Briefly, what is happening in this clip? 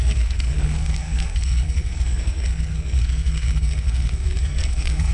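Race car engine heard from inside its cabin under hard acceleration, its pitch climbing, holding and dropping again as it runs up through the gears, over a steady low rumble.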